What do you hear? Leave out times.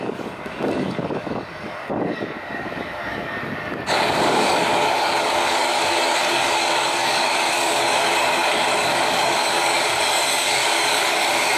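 Embraer regional jet on its landing roll, the engine whine falling in pitch.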